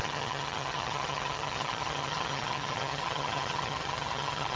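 Isuzu Panther four-cylinder diesel engine idling steadily, with an even rattling pulse. It runs slightly rougher than a matched engine, and the mechanic puts the clatter down to the timing gears rather than the pistons and liners.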